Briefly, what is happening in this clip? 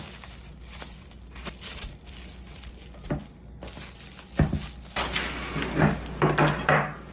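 Baking paper and plastic cling wrap crinkling and rustling as sandwiches are wrapped by hand.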